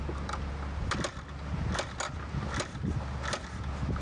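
Vintage scrambler motorcycle being kicked over on its stand: a series of sharp clacks from the kickstart as the engine turns over without yet firing.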